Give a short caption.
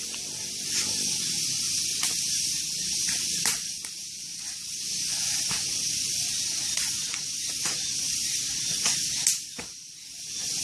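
Scattered sharp slaps and snaps from a pencak silat practitioner's fast strikes and stances, over a steady high hiss.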